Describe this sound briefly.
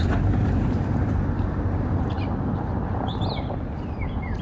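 A car driving past.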